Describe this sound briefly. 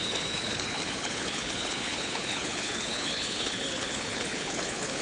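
A large arena crowd applauding and cheering at length, with shrill whistles rising over the clapping.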